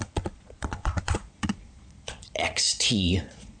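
Typing on a computer keyboard: a quick run of about a dozen keystrokes in the first second and a half, then a pause in the typing.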